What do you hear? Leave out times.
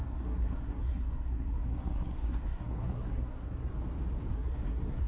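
Volkswagen Kombi driving at highway speed, heard from inside the cab.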